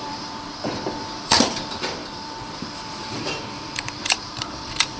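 A single shot from a Brocock Compatto PCP air rifle about one and a half seconds in, a sharp crack, followed by several fainter sharp clicks over the next few seconds.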